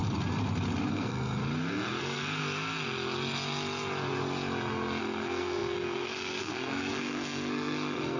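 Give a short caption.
Lifted mud truck's engine revving hard at full throttle on a race run.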